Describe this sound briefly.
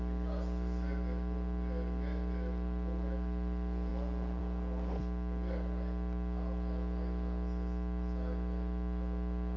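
Steady electrical mains hum, loud and even throughout. A faint off-microphone voice, an audience member asking a question, comes and goes underneath it.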